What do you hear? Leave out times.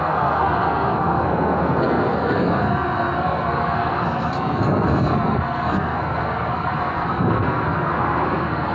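Construction excavation machinery working: engines running steadily with a low hum.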